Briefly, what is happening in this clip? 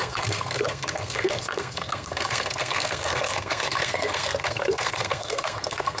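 A utensil beating egg-tart custard filling (eggs, sugar, milk, custard powder and hot water) in a bowl: rhythmic clicking against the bowl with liquid sloshing.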